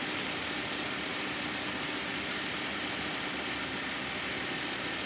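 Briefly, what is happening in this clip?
Concrete mixer truck's engine running steadily while the drum discharges wet concrete down its chute, with a steady rushing noise over it.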